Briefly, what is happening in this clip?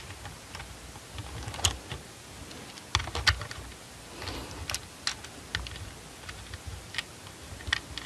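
Handling noise from a mirrorless camera and a holster cleat plate on a cork surface.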